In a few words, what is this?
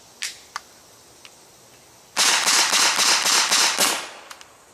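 air revolver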